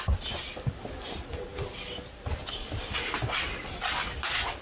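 Grooming rake drawn through a fluffy dog's thick undercoat: faint swishing strokes with soft low knocks, and one louder swish near the end.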